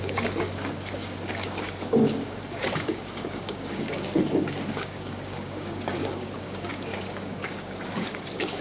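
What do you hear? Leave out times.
A gondola being rowed with a single long oar through a narrow canal: water moving against the hull and oar, with a few sharp knocks scattered through it, over a steady low hum.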